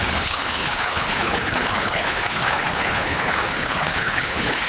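Ice hockey arena ambience during play: a steady noisy wash of skates on the ice and spectators, with a few faint sharp clicks of sticks or puck.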